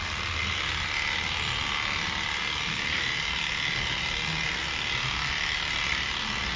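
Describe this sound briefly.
Heininger Xplorer cordless cattle clipper running steadily as it clips a cow's coat, a constant motor buzz with a steady high whine.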